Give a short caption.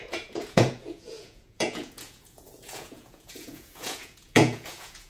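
Funko Soda tin cans being handled and opened by hand: a few sharp metallic clicks and knocks.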